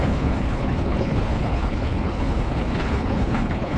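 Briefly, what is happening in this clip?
Vehicle driving along an unpaved forest road: a steady low rumble of tyres and body noise with no gaps.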